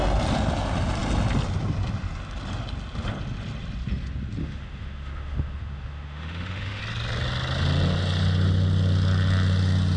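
Light bush plane's engine and propeller running on the ground, faint under a rushing noise at first. About six and a half seconds in, the engine note rises and grows louder, then holds a steady propeller hum.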